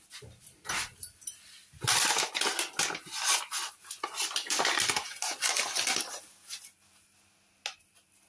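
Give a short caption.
Intermittent kitchen handling sounds: utensils clattering as a drawer is opened and rummaged through, and a bag rustling as flour is poured onto grated potato.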